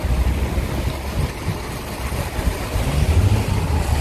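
Low, uneven rumble of road traffic mixed with wind buffeting the microphone.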